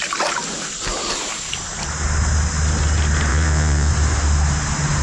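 A few small clicks of tackle being handled, then a fishing reel being cranked in a steady low whirr from about one and a half seconds in until shortly before the end, as the lure is retrieved.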